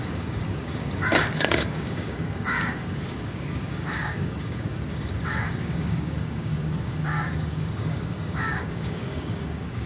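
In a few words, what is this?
bird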